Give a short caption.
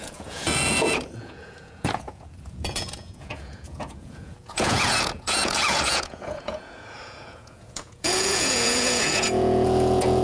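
Short, separate bursts of tool and metal-handling noise from work on a car's rear suspension, with quiet gaps between them.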